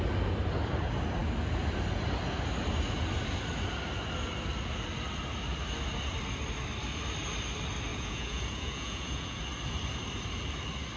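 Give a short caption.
R160 subway train running through the station: a heavy low rumble with high-pitched wheel squeal, gradually getting quieter.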